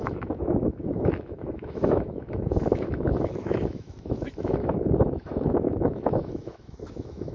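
Wind buffeting the microphone in uneven gusts, mixed with irregular crunches of steps on gravel.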